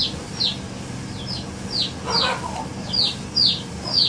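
Chicks peeping: a steady run of short, high chirps that fall in pitch, about two or three a second, with a brief lower sound about two seconds in.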